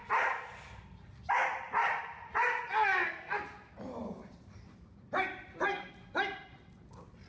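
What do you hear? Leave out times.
Young German Shepherd barking in rapid runs of several barks at a time during a hold-and-bark exercise: she is meant to bark at a helper who stands still, not bite him.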